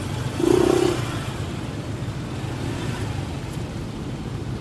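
Steady wind rush and engine noise from riding a Honda ADV scooter in road traffic. About half a second in, a short steady tone sounds once.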